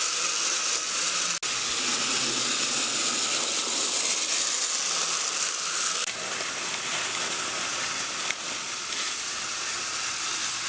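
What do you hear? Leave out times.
Battery-powered TOMY Trackmaster toy trains running along plastic track, their motors and wheels making a steady noise that changes abruptly several times.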